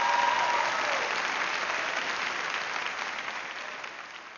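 Audience applauding, strongest at first and fading away near the end.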